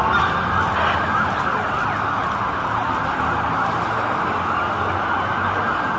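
Several police sirens wailing at once, faint and overlapping, their pitches sliding up and down over a steady wash of street noise.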